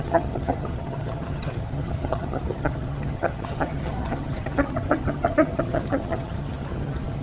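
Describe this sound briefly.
Border collie puppies eating their first solid food from a steel bowl.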